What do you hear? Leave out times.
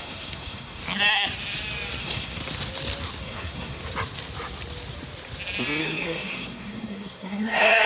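Zwartbles sheep bleating: several separate wavering calls.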